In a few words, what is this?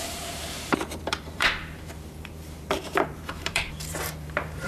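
circular saw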